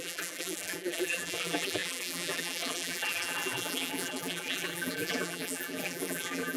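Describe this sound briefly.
Kitchen tap running into a stainless steel sink while dishes are scrubbed with a brush.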